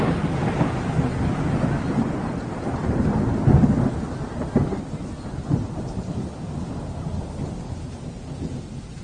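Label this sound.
thunder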